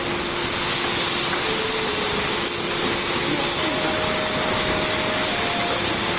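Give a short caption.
A pyrotechnic chemical mixture burning fiercely in a flaring jet of flame, giving a steady loud hiss.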